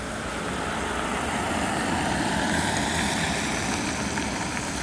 Sound effects > Vehicles
car sunny 09
engine, vehicle